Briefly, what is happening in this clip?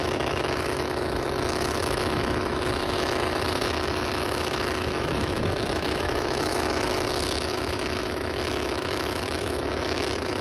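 Pickup truck engine held at high revs through a burnout, its rear tyres spinning.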